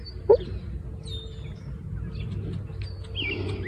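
Songbirds chirping, with short high notes that sweep in pitch, sparse at first and busier again near the end. One brief louder note comes about half a second in.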